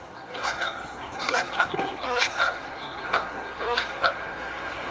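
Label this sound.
goose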